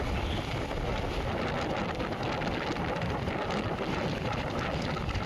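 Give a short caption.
A vehicle travelling on the road: a steady, loud rumble of engine and road noise.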